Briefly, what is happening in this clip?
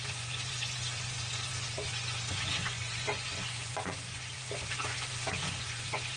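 Raw shrimp sizzling in hot oil in a stainless steel frying pan, with a spatula scraping and tapping against the pan in frequent short clicks as they are stirred. A steady low hum runs underneath.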